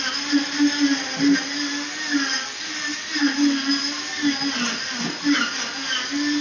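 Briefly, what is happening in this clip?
Electric angle grinder fitted with a sanding disc, running at high speed while sanding a solid wooden body panel. It gives a steady motor whine with a few brief dips and scrapes.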